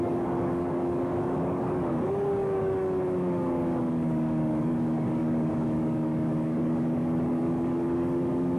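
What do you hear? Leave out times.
Race motorcycle engine running hard at a fairly steady high pitch that drifts with throttle.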